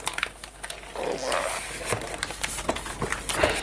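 A cardboard box and the plastic-wrapped spool of welding wire inside it being handled: crinkling and rustling with many light taps and knocks.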